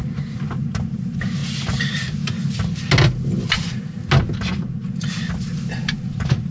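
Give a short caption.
Rummaging in a low cupboard drawer: irregular knocks and clatter of things being moved and lifted out.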